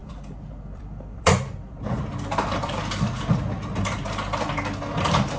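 A sharp knock, then about four seconds of close crackling and rustling with many small clicks, loudest near the end: a plastic-gloved hand handling things right at the microphone.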